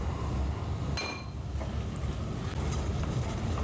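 Wire balloon whisk stirring grated cheese into aubergine sauce in a stainless-steel saucepan: scraping, with a sharp ringing metal clink about a second in and lighter taps near the end, over a steady low hum.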